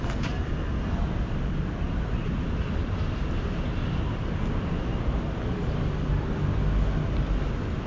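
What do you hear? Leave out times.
Outdoor street ambience.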